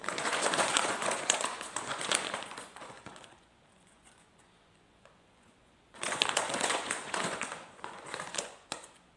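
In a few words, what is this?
crisp packet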